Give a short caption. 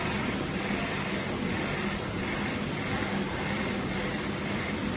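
Electric hospital bed's backrest actuator motor running steadily as it raises the head section, a constant low hum over hiss.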